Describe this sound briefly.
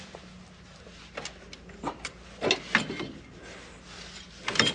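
Scattered metallic clicks and clinks from the knotter parts of a Massey Ferguson 2100/2200-series baler being moved and lifted by hand.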